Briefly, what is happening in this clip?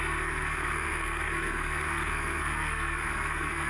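Light single-engine aircraft's piston engine and propeller running steadily, heard from inside the cockpit.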